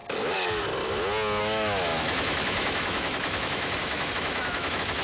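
Rapid, continuous gunfire in a film shootout, starting suddenly a moment in: a long unbroken burst of shots.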